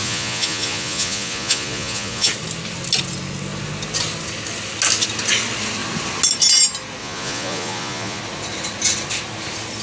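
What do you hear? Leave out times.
Metal tools and engine parts clinking and tapping against each other in short, sharp, irregular clicks.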